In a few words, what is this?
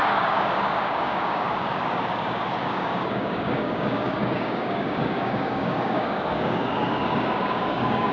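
crowd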